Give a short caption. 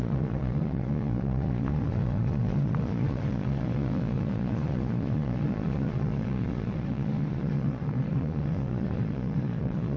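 A car driving on a rain-wet street, heard from inside the cabin: steady engine and road noise.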